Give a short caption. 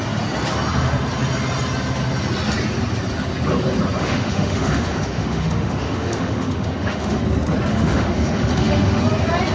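Steady rumble of a moving car's engine and tyres on the road, growing slightly louder, with faint voices mixed in.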